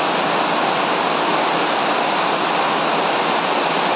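Heavy rain falling steadily, an even, unbroken wash of noise.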